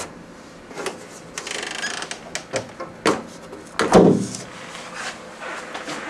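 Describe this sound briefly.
Wooden cabinet doors being opened and shut by their handles: a series of clicks, knocks and rubbing.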